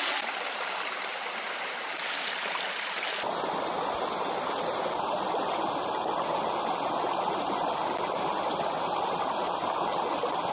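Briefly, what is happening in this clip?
Rushing water of a river and waterfall, a steady full noise that changes abruptly in loudness and tone several times.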